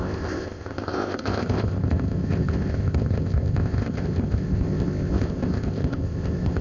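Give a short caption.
Yamaha Cygnus X 125 cc scooter riding along a road: steady engine and road rumble with wind buffeting the microphone.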